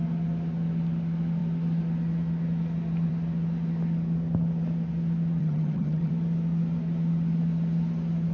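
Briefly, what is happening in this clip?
A steady low-pitched hum.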